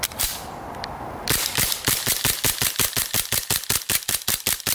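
G&G GPM1911 CP gas blowback airsoft pistol: two sharp clicks near the start, then rapid fire from about one and a half seconds in, an even string of shots at about seven a second with the slide cycling on each.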